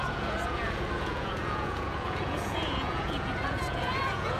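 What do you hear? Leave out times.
Police siren wailing.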